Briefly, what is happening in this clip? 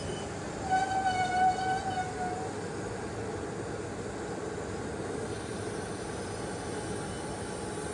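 Electric multiple-unit passenger train running away along the platform with a steady rumble.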